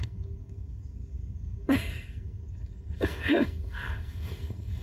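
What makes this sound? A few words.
horse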